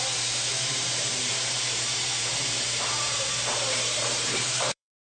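Steady hiss with a low hum beneath it and faint voices in the background, cutting off suddenly about five seconds in.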